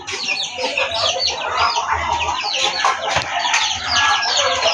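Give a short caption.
Chickens clucking and a rooster crowing, over a constant stream of rapid high-pitched chirping.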